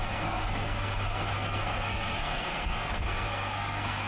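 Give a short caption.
Electric hoist motor of a rope-suspended working platform running with a steady low electric hum.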